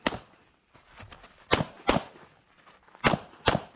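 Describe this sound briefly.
CZ Tactical Sport pistol fired in rapid strings, mostly quick pairs of shots, with short gaps between strings while the shooter moves.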